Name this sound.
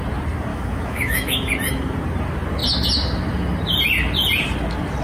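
bird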